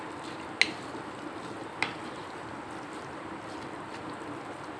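Wooden spatula stirring and scraping raw minced mutton in a non-stick wok, with two sharp knocks of the spatula against the pan, about a second in and again a second later, over a steady hiss.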